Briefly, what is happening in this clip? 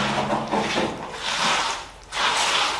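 A long wooden straightedge, with a spirit level on it, scraped back and forth over wet concrete to screed a floor level, in repeated sawing strokes.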